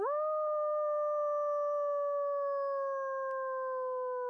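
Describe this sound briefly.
A man howling like a wolf through cupped hands.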